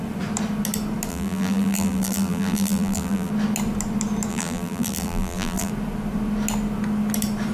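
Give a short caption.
Computer keyboard keys and mouse buttons clicking irregularly while a 3D model is edited.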